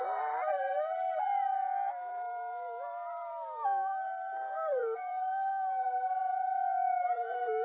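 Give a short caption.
A pack of wolves howling in chorus.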